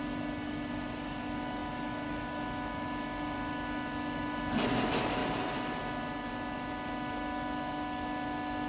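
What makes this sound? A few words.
hot press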